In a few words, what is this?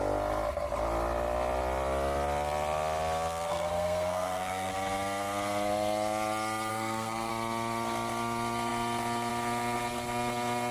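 motorized bicycle engine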